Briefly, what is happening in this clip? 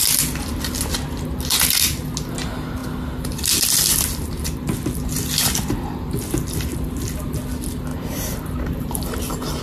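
Papad (a thin crisp lentil wafer) being snapped apart by hand and crunched.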